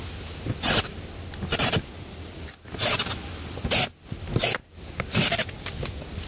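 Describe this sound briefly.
18-volt Ni-Cd cordless drill driving screws through the metal flange of a new RV roof vent into the roof.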